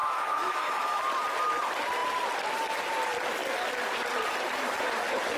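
Audience applauding steadily, a dense sustained clatter of many hands. A few held high tones sound over it in the first half.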